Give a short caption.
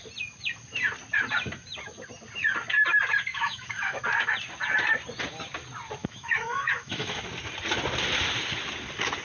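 Young red junglefowl calling and clucking.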